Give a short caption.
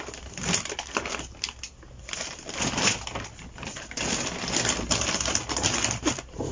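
Plastic bag crinkling and rustling in irregular bursts as a toddler grabs and pulls at it.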